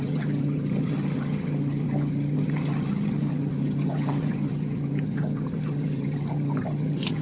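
Boat motor running steadily, an even, unchanging hum.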